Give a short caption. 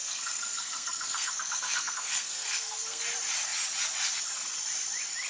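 Tropical forest ambience: a steady, high insect drone.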